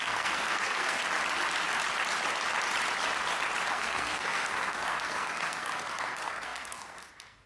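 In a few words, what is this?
audience applause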